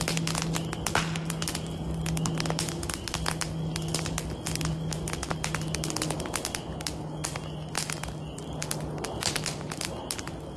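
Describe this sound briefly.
Wood campfire crackling, with frequent irregular sharp pops and snaps.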